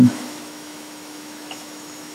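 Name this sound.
hum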